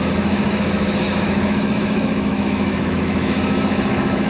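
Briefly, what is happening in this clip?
Volvo EC700B excavator's big six-cylinder diesel engine running steadily under hydraulic load, with a deep hum that rises and falls slightly in pitch as it works.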